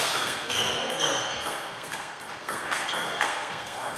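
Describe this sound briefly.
Table tennis ball clicking off bats and the table in a rally, irregular sharp ticks, with more ball knocks from neighbouring tables in the same hall.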